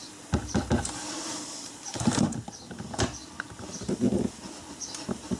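Scattered taps and knocks of hard plastic as a stamp is inked from an ink pad and the Stamparatus stamp-positioning tool is closed and pressed onto the card. The loudest knock comes about two seconds in, followed by lighter clicks.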